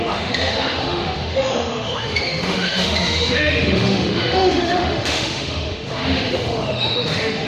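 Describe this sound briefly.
Indistinct voices talking in a large, echoing sports hall, with a couple of sharp knocks.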